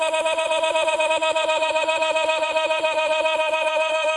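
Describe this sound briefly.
A Spanish-language sports commentator's goal call: a quick run of repeated "gol!" shouts.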